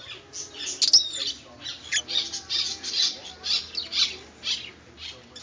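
Small caged parrots, lovebirds among them, calling with rapid shrill chirps and squawks several times a second, with one sharp, loudest note about half a second in.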